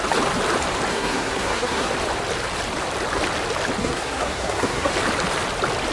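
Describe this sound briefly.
Shallow river rushing and splashing over a rocky riffle: a steady, unbroken water noise with a slight swell and ebb.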